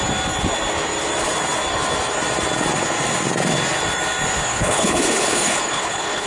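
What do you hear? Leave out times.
Small pressure washer running a surface cleaner attachment on concrete.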